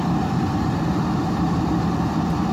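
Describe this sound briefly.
Steady cabin drone inside a Boeing 747-400ER in flight, from its engines and the rush of air, heard from a window seat over the wing. The noise is constant, with no change in level.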